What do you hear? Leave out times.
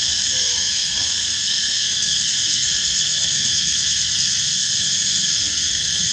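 Dense chorus of insects, a steady shrill drone that holds unchanged throughout.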